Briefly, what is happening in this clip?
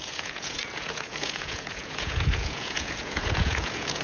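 Steady fine crackling patter of many small ticks, like light rain, with a few short low bumps.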